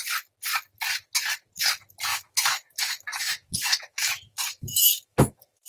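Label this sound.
pepper grinder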